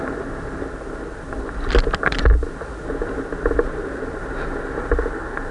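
Downhill mountain bike rolling down a paved street, with steady tyre and riding noise and a cluster of sharp rattles and knocks from the bike about one and a half seconds in, the loudest part, followed by a few lighter knocks.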